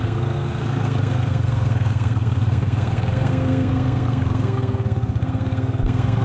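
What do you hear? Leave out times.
A motor vehicle's engine running at a steady speed while travelling.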